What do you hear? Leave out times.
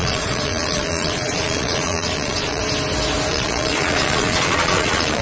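Small Yamasu electric pressure washer running: its pump motor hums steadily under the hiss of the high-pressure water jet spraying onto a motorcycle.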